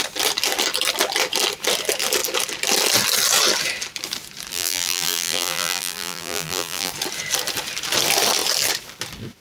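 Thin plastic bag crinkling and rustling as a rolled diamond-painting canvas is slid out of it and handled, in a dense run of crackles, loudest about two and a half seconds in, then going quiet near the end.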